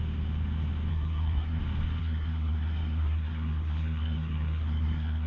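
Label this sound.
tractor engine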